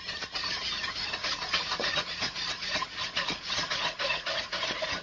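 Wire whisk beating flour and cold water in a large pot, with continuous scraping and clicking against the pot and sloshing liquid, as the lump-free paste is thinned into a blanc.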